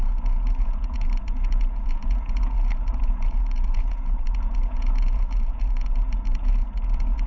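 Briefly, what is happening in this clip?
Wind buffeting the camera microphone on a fast mountain-bike descent: a loud, steady low rumble.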